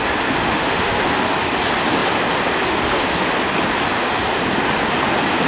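Small sea waves breaking and washing through the shallows, a steady rushing surf.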